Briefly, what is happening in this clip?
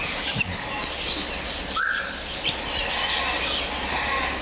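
Parrots chirping.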